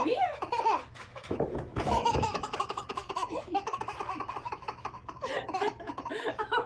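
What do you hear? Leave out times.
Babies laughing: several babies in turn break into fits of belly laughs and giggles, with brief pauses between the fits.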